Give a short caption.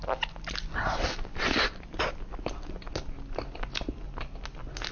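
Close-miked eating sounds: a person biting into and chewing a soft cream-filled pastry, with many irregular sharp crackles and wet mouth clicks.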